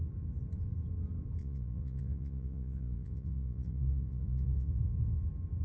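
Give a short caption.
Cabin sound of an Airbus A350-900 taxiing: a steady low rumble from its Rolls-Royce Trent XWB engines at taxi power and the rolling landing gear, with a faint steady hum and scattered light ticks and rattles.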